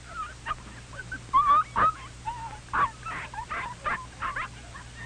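Six-week-old puppies yipping and whimpering: a quick run of short, high-pitched yelps and whines, starting about half a second in.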